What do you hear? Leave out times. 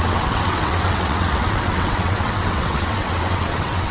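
Diesel engines of a stationary KiHa 185-series railcar idling, a steady low hum.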